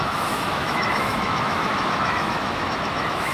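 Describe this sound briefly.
Steady din of a common guillemot colony, the birds' massed calls blended with wind and sea noise.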